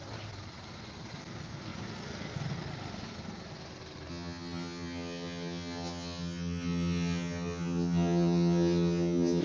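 A motor vehicle engine running, its pitch stepping up and growing louder about six and a half seconds in, and rising again about a second later.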